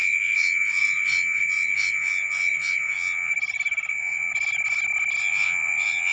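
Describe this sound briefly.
Bush quail call played as a hunting lure.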